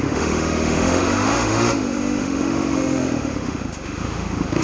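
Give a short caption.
Off-road dirt bike engine running hard, its revs rising and falling repeatedly with throttle and gear changes, with knocks and rattles from the bike over the rough trail.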